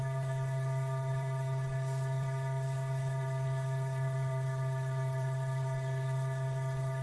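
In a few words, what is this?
electrical hum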